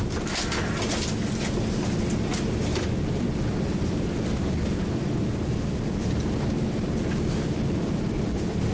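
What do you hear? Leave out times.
Steady low drone of an idling boat engine.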